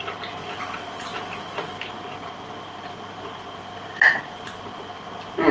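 Metal fork on a ceramic plate while cutting a piece of baked marrow: faint small clicks, then one sharp clink of fork against plate about four seconds in. Near the end comes a short falling 'mm' from the person eating.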